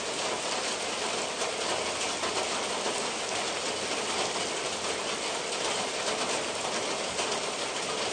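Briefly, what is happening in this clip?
Steady rain falling on tiled roofs and foliage, an even, unbroken hiss.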